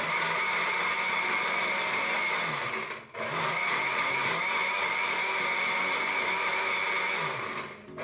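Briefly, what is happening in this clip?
Electric countertop blender grinding coconut chunks with water into coconut milk.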